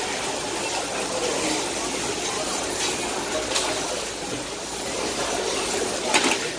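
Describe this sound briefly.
Steady hiss of stingray and greens cooking in banana leaves on a flat-top griddle, with a few sharp metal clinks of utensils.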